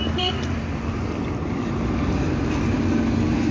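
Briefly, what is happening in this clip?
A ZiU-10 articulated trolleybus drives past close by, its running noise swelling as it goes by, with a steady hum beneath.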